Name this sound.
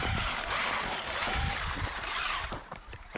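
RC car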